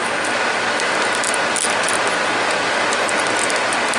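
Scattered faint clicks and taps of fingers handling a small plastic action figure while pulling a bit of plastic off it, a couple of them louder a little under two seconds in, over a steady background hiss.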